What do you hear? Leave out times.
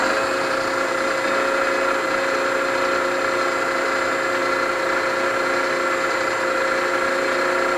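Drilling-machine spindle starting up and running steadily while it drills a small steel drill-rod connecting rod.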